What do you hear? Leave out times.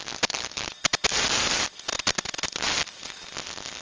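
Aerosol spray of WD-40 hissing in several bursts onto the switch and volume-control board of a Pioneer SX-737 receiver to clean the switches and pots.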